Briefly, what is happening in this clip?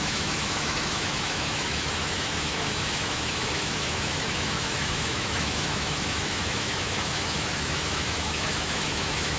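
Steady, even rushing hiss of aquarium water circulation.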